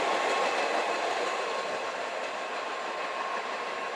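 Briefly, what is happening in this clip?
Vintage New York City subway train rolling away down the track.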